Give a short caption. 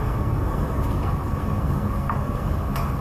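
Steady low room hum with a faint steady whine, and a few scattered light clicks and knocks of handling.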